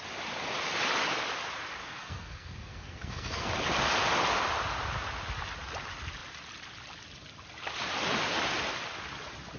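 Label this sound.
ocean waves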